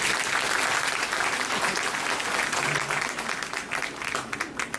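Audience applauding in a hall, the clapping dying away toward the end.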